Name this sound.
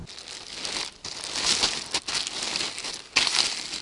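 plastic packaging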